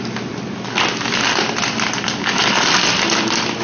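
Thin clear plastic bag crinkling in irregular bursts as a Bengal cat paws at it to get a meat stick out. It starts about a second in and is loudest about three seconds in.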